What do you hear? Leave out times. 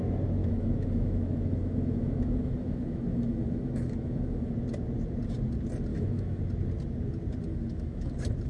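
Car engine running inside the cabin while driving on a snowy road, its pitch slowly rising and falling as the revs change.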